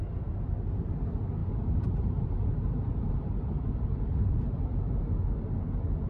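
Road and engine noise inside a moving car's cabin: a steady low rumble of tyres and engine at road speed, which turns quieter and duller about six seconds in.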